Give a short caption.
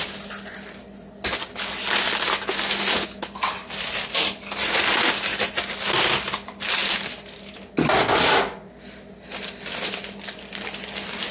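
Clear plastic wrapping and packing paper crinkling in irregular bursts as deep-fryer wire baskets are unwrapped by hand, with a few sharp knocks.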